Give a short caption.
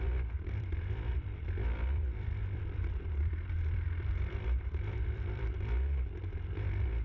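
Enduro dirt bike engine running and revving up and down as the bike rides over rough ground, with clattering and scraping from the bike over bumps and a heavy low rumble of wind buffeting the bike-mounted camera microphone.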